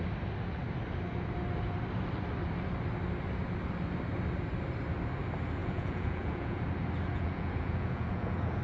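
Steady low outdoor rumble with a hiss over it, even throughout, with no distinct events.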